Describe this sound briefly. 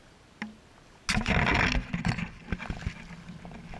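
Camera handling noise.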